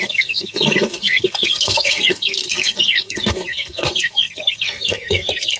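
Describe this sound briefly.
A brood of francolin (teetar) and pheasant chicks peeping continuously: a dense chorus of short, high, falling peeps, with occasional taps and scratches in loose soil.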